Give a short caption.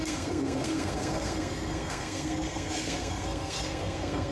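Working sangak bakery: a steady low rumble with scattered short clicks and light clatters as a large baked sangak flatbread is taken from the oven and handled.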